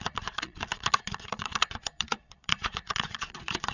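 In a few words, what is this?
clicking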